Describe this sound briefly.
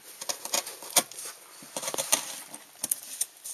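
Wood carving: a wooden mallet tapping the handle of a carving gouge as it cuts into a wooden board, giving irregular sharp knocks, sometimes several in quick succession, with the crisp sound of the blade cutting wood.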